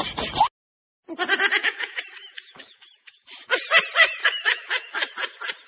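Laughter in quick, repeated snickers. It cuts off suddenly to silence about half a second in, then starts again and gets louder near the middle.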